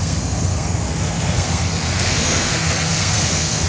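Ocean surf breaking and washing up a sandy beach, the wash growing fuller about halfway through, with wind rumbling on the microphone.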